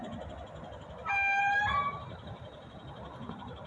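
A vehicle horn honks once, briefly, just over a second in: a single steady pitched note under a second long, ending with a short higher note.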